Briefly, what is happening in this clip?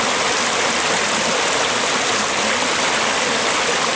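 Mountain stream flowing over rocks, a steady babble of running water.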